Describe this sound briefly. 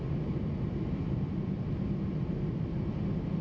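Steady low cabin rumble with a hiss above it inside an Airbus A350-900 in flight: noise from its Rolls-Royce Trent XWB-84 engines and the airflow, heard through the fuselage by the window.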